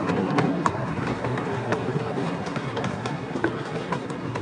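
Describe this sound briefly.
Ride-on miniature train rolling along its track, the wheels rumbling steadily with scattered clicks.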